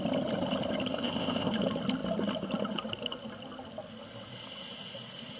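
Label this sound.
scuba bubbles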